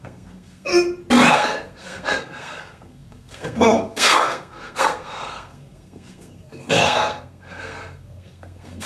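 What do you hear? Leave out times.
A man breathing hard and sharply through heavy one-arm dumbbell rows, with a forceful exhale or gasp on each rep.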